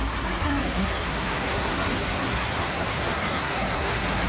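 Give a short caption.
Steady rush of a fast-flowing stream and waterfall.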